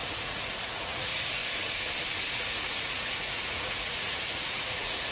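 Onion-tomato masala sizzling in an aluminium pan as raw chicken pieces are added; the sizzle grows louder about a second in and holds, with a few faint ticks.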